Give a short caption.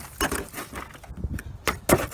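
A thin tool prodding and scraping at badly rusted car body steel around a rotted-out battery tray and inner wing, making a quick, irregular run of clicks, taps and crunches as flaking rust gives way.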